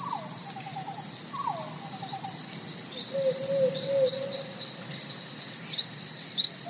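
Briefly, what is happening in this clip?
Night-time nature ambience: crickets chirring steadily and high, with a few lower chirping calls, the first several dropping in pitch.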